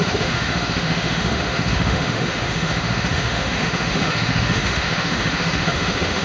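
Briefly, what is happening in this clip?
A miniature railway locomotive's engine runs steadily as it hauls the train along the track.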